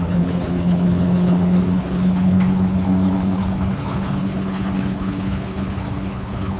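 An engine running steadily with a low, even hum whose pitch shifts slightly about one and a half and three and a half seconds in.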